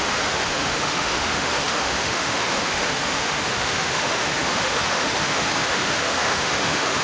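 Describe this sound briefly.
Heavy rain falling steadily as a dense, even hiss.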